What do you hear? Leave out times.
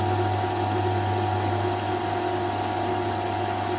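Milling machine running steadily with a whine from its drive, while a freshly reground end mill takes a side cut in aluminium on its flutes.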